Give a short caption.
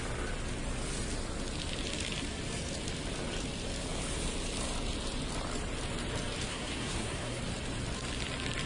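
Steady faint background hiss of room tone, with a few faint clicks.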